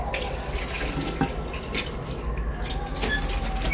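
A few light knocks and scrapes on a metal pot lid as a lump of smouldering embers is set on top, putting the pulao on dum: heat from above to finish steaming the rice.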